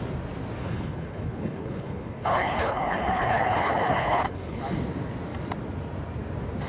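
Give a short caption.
Railroad radio scanner.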